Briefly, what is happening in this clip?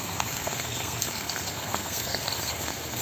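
Shallow rainwater trickling along a muddy field channel, a steady wash.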